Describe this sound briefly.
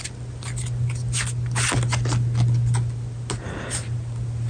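Pokémon trading cards being handled and flipped through one at a time.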